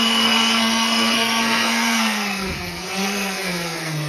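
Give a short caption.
A small handheld power tool's motor sanding the new holes in an oak plaque.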